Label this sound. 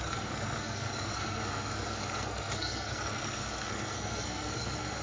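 wood lathe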